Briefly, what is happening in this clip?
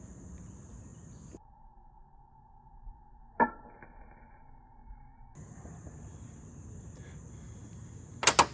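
Flint-and-steel strikes.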